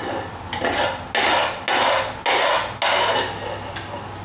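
Scraping in a cast iron frying pan as sliced potatoes and roast beef in gravy are tipped out into a ceramic dish: about five rough scrapes in quick succession, then a few soft scuffs near the end.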